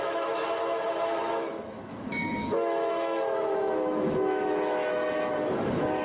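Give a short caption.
Norfolk Southern GE Dash 9-44CW locomotives approach a grade crossing, their rumble slowly growing.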